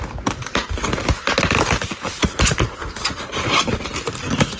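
Handling noise: irregular crinkling and rustling with small clicks and knocks, loudest about one and a half to two seconds in.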